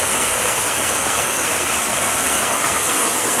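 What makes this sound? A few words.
stream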